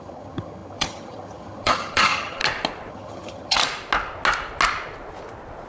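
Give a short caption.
Sharp knocks and cracks, coming irregularly: some single, some in quick clusters, with quieter gaps between.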